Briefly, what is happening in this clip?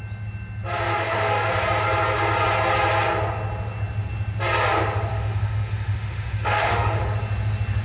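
Diesel freight locomotive horn sounding a long blast, two short blasts and another long blast.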